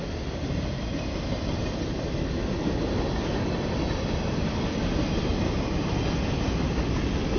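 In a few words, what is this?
freight train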